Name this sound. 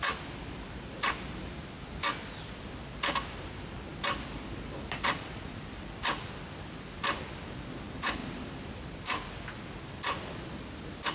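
ticking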